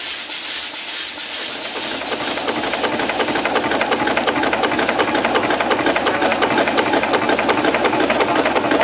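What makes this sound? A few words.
steam engine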